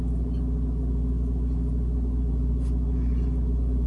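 Steady low electrical hum of a running appliance, with a faint tick about three seconds in.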